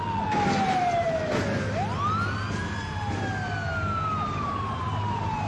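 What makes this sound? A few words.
police siren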